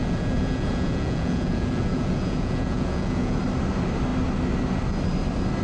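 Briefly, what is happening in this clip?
Air handling unit fed by chilled water running steadily: an even, continuous machine drone with a strong low hum and a faint steady high whine.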